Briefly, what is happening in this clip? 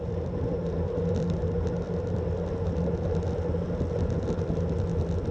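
Steady wind rush and tyre-on-asphalt road noise picked up by a handlebar-mounted action camera on a road bike riding at about 30 km/h.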